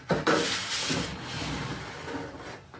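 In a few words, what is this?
handling noise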